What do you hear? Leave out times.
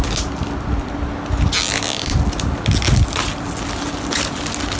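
Clear plastic shrink-wrap being slit with a box cutter and peeled off a cardboard headphone box, crinkling and crackling in short bursts.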